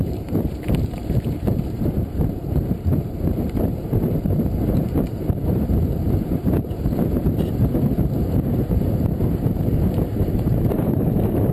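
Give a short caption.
Full-suspension mountain bike riding over a dirt and gravel road: a steady, muffled rumble of tyres on gravel with frequent knocks and rattles as the bike jolts over bumps.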